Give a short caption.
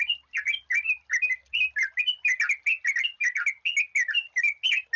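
Yellow-vented bulbul (trucukan) singing.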